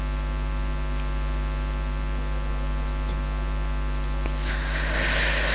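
Steady low electrical mains hum with a few faint mouse clicks; a soft hiss swells near the end.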